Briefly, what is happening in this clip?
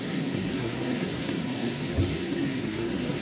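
Steady hum of a kitchen exhaust fan.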